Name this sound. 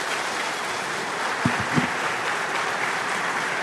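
applause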